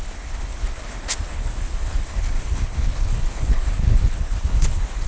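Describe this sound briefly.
Wind buffeting the microphone.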